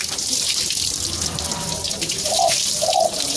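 Water spraying from a garden hose onto a wet dog's coat and a wooden table: a steady hiss with spattering drips. Near the end come a few short mid-pitched tones about half a second apart.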